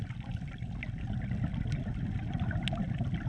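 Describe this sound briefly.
A scuba diver's exhaled bubbles rumbling past a GoPro in its underwater housing.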